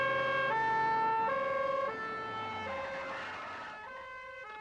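Two-tone emergency-vehicle siren, alternating between a high and a low note about every 0.7 seconds. It is loudest for the first two seconds, then somewhat quieter, with a brief rush of hissing noise about three seconds in.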